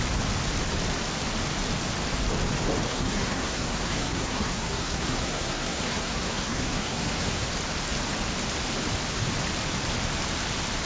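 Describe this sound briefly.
Thunderstorm: steady rain.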